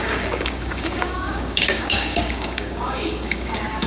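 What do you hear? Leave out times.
A metal utensil stirring beaten raw eggs with chopped vegetables in a bowl, scraping and clinking against the bowl in many small taps.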